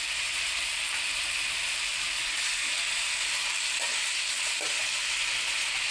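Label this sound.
frying food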